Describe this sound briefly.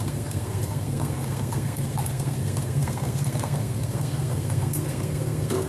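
Tea poured in a steady stream from a small teapot into a glass tea cup.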